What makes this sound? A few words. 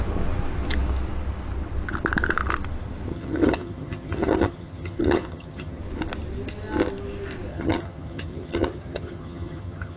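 chewing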